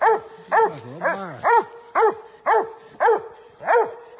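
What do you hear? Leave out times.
Coonhounds barking treed.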